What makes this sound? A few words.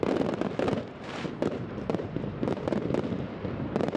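fireworks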